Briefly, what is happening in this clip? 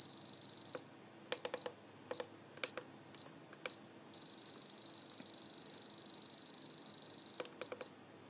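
Futaba T8J radio-control transmitter beeping as its keys are pressed to set throttle-curve points.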